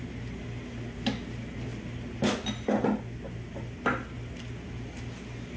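Steel parts of a 6L80 transmission's rear Ravigneaux planetary gearset clinking and knocking together as they are lifted apart by hand: a few sharp metallic clanks, the loudest about two and a half seconds in.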